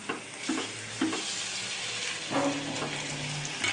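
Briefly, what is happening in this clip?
Pui-leaf and rice-flour fritter batter frying in shallow oil in a nonstick pan, a steady sizzle that starts just after the opening.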